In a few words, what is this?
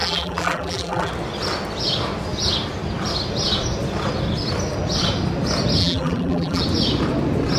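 horse hooves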